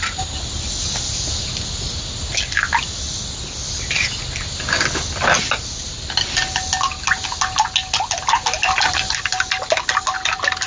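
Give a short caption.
Kitchen prep: scattered clinks and knocks of eggs and dishes being handled.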